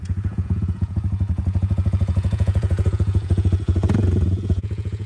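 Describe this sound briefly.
Brand-new YCF Pilot 150e pit bike's single-cylinder four-stroke engine running and being ridden, its pitch rising and dropping several times as it is revved up and eased off.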